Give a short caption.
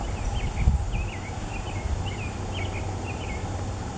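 A songbird singing: two runs of quick, high chirping notes.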